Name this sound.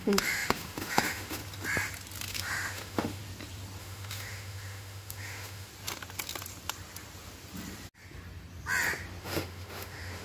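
bird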